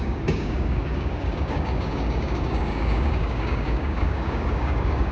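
Tank cars of a slow freight train rolling over a steel girder bridge: a steady low rumble, with one sharp wheel click about half a second in.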